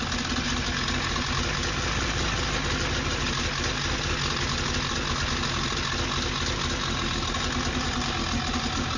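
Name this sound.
snowmobile engine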